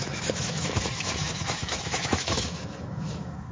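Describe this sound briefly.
Handling noise from rummaging in a zippered fabric carry case and drawing out a cable: irregular rustling of fabric with many small clicks and knocks of plastic.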